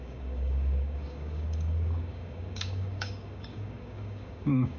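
A mouthful of cereal in milk being chewed, then a spoon clinking twice against the cereal bowl about three seconds in. A short hummed "mm" comes near the end.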